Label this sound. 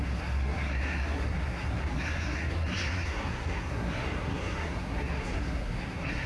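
birds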